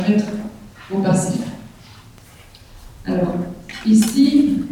Ottignies-Louvain-la-Neuve, Belgique - A course of accounting
A course of accounting in the Agora auditoire.
Ottignies-Louvain-la-Neuve, Belgium, 11 March 2016